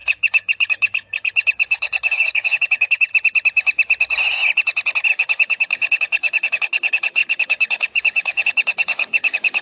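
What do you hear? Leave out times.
Kingfisher nestlings calling nonstop from the nest burrow: a fast, steady train of short, harsh notes, typical nestling begging.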